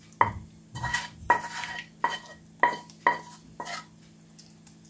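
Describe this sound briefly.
A wooden spoon scraping and knocking a pan as a creamy sausage mixture is tipped out into a glass baking dish.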